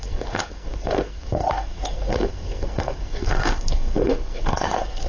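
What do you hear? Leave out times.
Close-miked eating of a paste of blue Uzbek and Cambrian clay with white chalk mixed in: wet chewing and crunching, with dense, irregular mouth clicks throughout.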